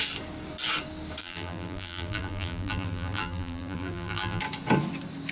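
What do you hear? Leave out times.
Socket ratchet wrench rasping on each back-swing while it unscrews a front brake caliper bolt.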